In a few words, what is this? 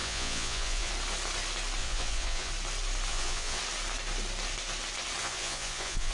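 frying food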